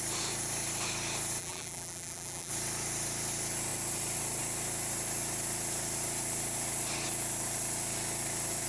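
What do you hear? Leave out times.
Sandblaster spraying abrasive onto a steel truck door: a loud, steady rushing hiss of air and sand, over a steady motor hum.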